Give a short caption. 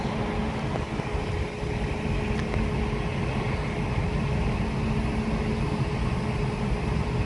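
Container goods train running on the line at a distance.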